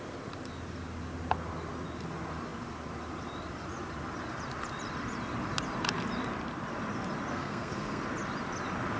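Steady outdoor background noise with a low hum, likely distant traffic, under faint, short high chirps of small birds, with a few sharp clicks, one about a second in and two close together around the middle.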